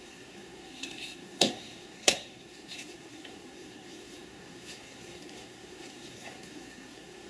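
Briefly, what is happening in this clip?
A metal spoon scraping and knocking against a plastic chopper bowl and a small skillet while scooping and pressing thick shrimp paste. Scattered clicks and taps.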